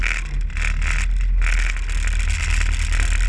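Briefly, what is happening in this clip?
Stripped demolition-derby car's engine running under way, its pitch rising and falling with the throttle a few times, over a steady rushing noise from the moving car.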